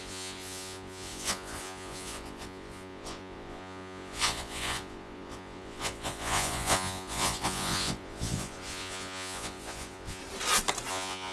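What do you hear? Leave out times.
Cardboard photo box being handled and opened.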